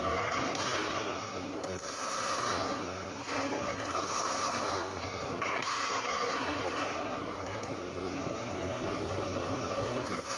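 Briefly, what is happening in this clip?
Sheet-metal work at a steel bench: repeated light taps and clinks of metal on metal.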